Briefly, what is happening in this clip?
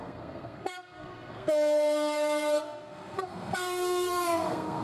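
Train horns from one train after another: quick short toots and longer held blasts, several stepping down from a higher note to a lower one, with the noise of trains running through between some of them. The horns cut in and out abruptly.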